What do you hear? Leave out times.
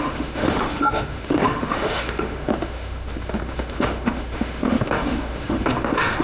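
Boot welt being hand-stitched: an awl punching through the leather and thread pulled through and drawn tight, an irregular run of short clicks, scrapes and rasps.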